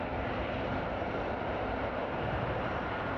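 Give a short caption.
GE90 turbofan engines of a Boeing 777-300ER running at low taxi thrust.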